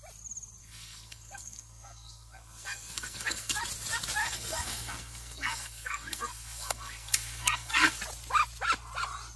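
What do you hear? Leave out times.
Animal calls.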